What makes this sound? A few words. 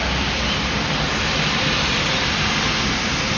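ambient noise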